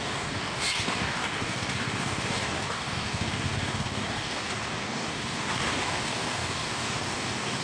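Steady outdoor background noise with a low rumble that swells through the middle, and one short sharp sound about a second in.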